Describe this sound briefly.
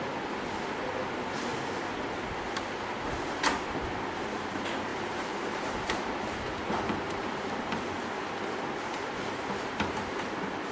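Steady background room noise, a continuous hum and hiss, with scattered light clicks and knocks.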